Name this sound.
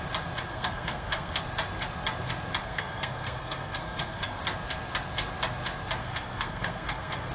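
timer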